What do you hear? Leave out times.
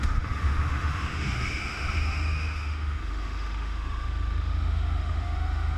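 Go-kart engine running continuously as the kart is driven around an indoor track.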